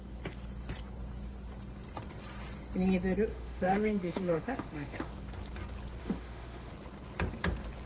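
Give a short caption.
A woman speaking in short phrases, with a spoon stirring ground-beef keema simmering in a sauce in a nonstick pan between them, and a few light clicks of the spoon against the pan.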